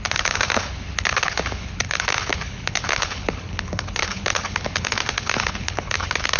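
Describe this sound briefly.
Consumer fireworks cake firing shot after shot.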